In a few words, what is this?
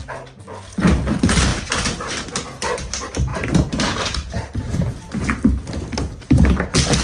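dog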